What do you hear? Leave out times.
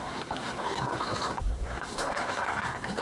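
Spicy chicken stew sizzling in a cast-iron skillet on a camp gas burner, with many sharp clicks of utensils against the pan.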